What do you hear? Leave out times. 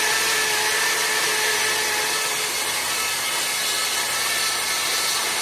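Small push-down personal blender running steadily, its motor grinding rolled oats into a thick pancake batter.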